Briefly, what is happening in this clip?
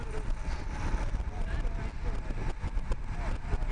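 Wind buffeting a bicycle-mounted camera's microphone at riding speed, a steady low rumble with tyre and road noise beneath it.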